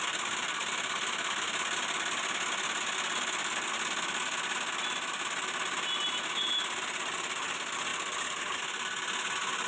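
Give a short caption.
Swaraj 744 FE tractor's three-cylinder diesel engine running steadily just after starting, as the tractor moves off under power. This is the test run after its gearbox carrier unit was rebuilt.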